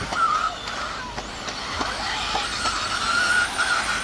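Electric 1/10-scale 4WD RC buggies, with 13.5-turn brushless motors, running on the track: a high, wavering motor and gear whine over a steady hiss, with a couple of sharp knocks.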